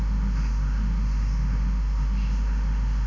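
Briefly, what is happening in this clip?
Steady low mains hum on the recording.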